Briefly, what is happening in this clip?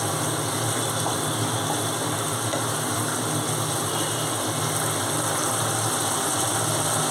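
Thick chhana curry simmering and sizzling in a pan, stirred with a wooden spatula.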